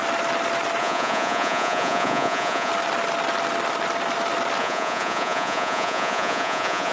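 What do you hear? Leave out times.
Helicopter in flight: a steady rush of turbine and rotor noise with a constant high-pitched whine running through it.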